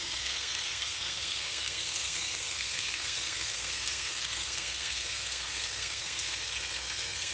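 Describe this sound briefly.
Masala-coated fish shallow-frying in a little oil on a flat dosa pan over low flame, sizzling steadily.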